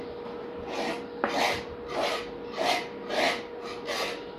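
Painting knife scraping acrylic paint across a canvas board in seven rasping strokes, a little under two a second. A scratchy sound, called irritating.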